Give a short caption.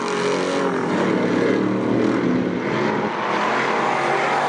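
A dirt modified race car's V8 engine running hard on practice laps. Its pitch climbs and falls again and again as the car accelerates down the straights and lifts into the corners, and the sound swells and fades as the car comes past and goes away around the oval.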